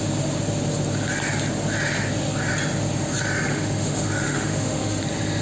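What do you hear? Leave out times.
A crow cawing repeatedly.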